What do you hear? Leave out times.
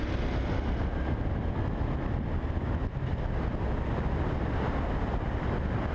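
Motorcycle engine running at road speed, its note rising and falling through the bends, with wind rushing over the microphone.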